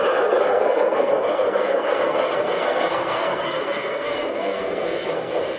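LGB garden-scale model train with coaches running past on the track: a steady rolling noise of wheels on rail, loudest about half a second in and easing off toward the end as it goes by.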